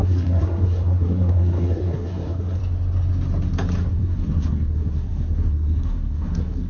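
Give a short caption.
Boat's inboard engine running with a steady low drone, heard from below deck inside the hull.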